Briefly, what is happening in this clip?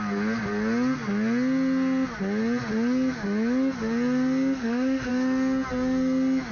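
Mountain snowmobile engine heard from the rider's seat.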